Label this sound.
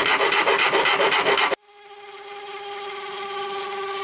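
file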